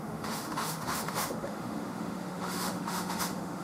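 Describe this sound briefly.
Bristle paintbrush scrubbing and stroking oil paint in quick short strokes, in three bursts.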